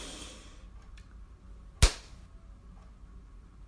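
A short hiss that fades within the first second, then one sharp crack about two seconds in.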